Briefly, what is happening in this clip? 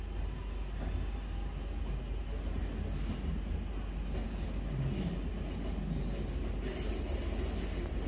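Passenger train running on the rails, heard from inside the carriage.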